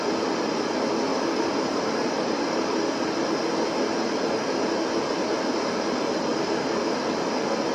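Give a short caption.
Static noise: a steady, even hiss that does not change, with no tones, clicks or breaks.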